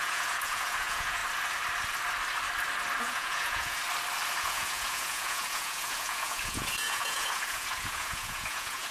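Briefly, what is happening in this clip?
Flour-coated pork chops frying in hot oil in a skillet: a steady sizzle.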